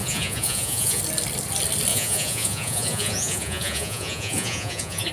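Water spraying steadily from a garden-hose spray nozzle onto a dog's wet coat and splashing on concrete.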